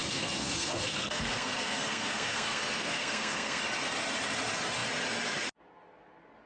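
Shower running: water spraying from a shower head into a bathtub, a steady hiss that cuts off suddenly about five and a half seconds in.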